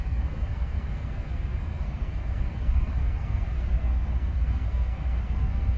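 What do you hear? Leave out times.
Low, steady rumble from the ultra-large container ship HMM Hamburg under way close past the quay.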